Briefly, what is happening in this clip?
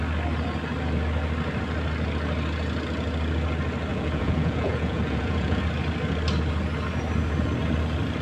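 A large wooden fishing boat's inboard diesel engine running steadily with a deep, pulsing low throb as the boat manoeuvres away from the quay.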